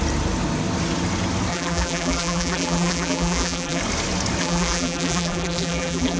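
Tap water running steadily from a hose into a plastic bag, a continuous gushing splash.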